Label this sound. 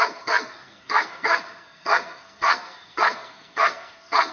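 dog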